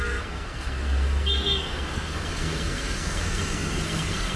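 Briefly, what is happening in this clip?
Outdoor ambience: a steady low rumble of distant road traffic, broken by a few short high-pitched toots of distant vehicle horns.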